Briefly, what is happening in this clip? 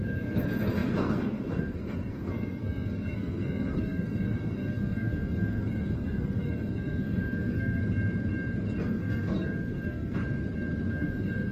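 Diesel-hauled container train passing close by.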